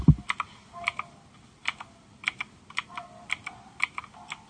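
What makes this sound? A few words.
mechanical keyboard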